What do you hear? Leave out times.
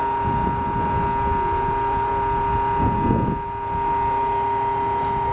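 A steady mechanical whine holding several constant pitches.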